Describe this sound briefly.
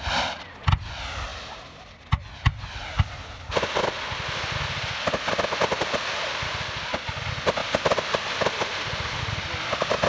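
Fireworks going off.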